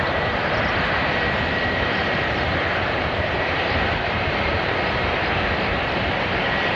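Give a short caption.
Airliner engines running, a loud, steady rush of noise with a faint high whine on top.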